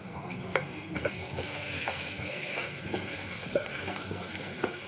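Chopped garlic and cumin seeds sizzling in hot ghee in a pressure cooker, with a wooden spatula scraping and tapping the pot as it stirs. The sizzle grows louder about one and a half seconds in.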